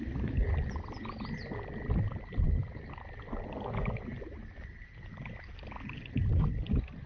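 Low knocks and thumps from fishing gear and a plastic kayak being handled, the loudest about two seconds in and a cluster near the end, over a steady faint high-pitched whine.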